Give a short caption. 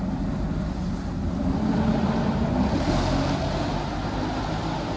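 Ford Mustang GT's 5.0-litre V8 with a Ford Performance exhaust, heard from inside the cabin while driving, its note swelling and falling back several times as the throttle is opened and lifted, over steady road rumble.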